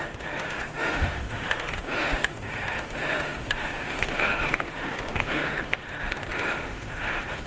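A cyclist breathing hard in quick, rhythmic puffs, about two a second, from the effort of pedalling a mountain bike up a steep climb, with scattered light clicks and rattles from the bike.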